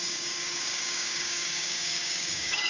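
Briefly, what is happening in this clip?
20-ton hydraulic forging manipulator running, a steady loud hiss and machine hum.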